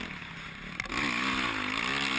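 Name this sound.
dirt bike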